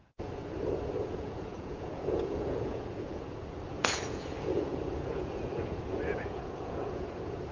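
A golf club striking the ball on a tee shot: one sharp crack a little past halfway through, over a steady low outdoor background.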